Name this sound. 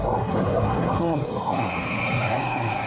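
buzzer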